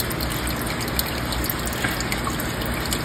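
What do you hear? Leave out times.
Aquarium water trickling steadily, with a few faint drips.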